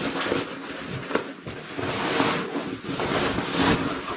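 A fabric carry bag rustling as hands open it and reach inside, with a light knock about one and a half seconds in.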